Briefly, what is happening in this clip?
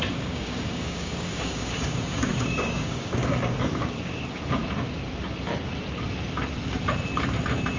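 Sumitomo SH350-6 hydraulic excavator working bauxite ore, its diesel engine running steadily under irregular clanks and knocks of the bucket and material.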